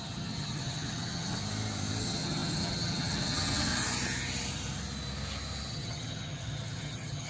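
E88 mini quadcopter drones whining in flight, their small propellers spinning fast. The sound swells to its loudest as one drone flies close by about three and a half seconds in, then eases off.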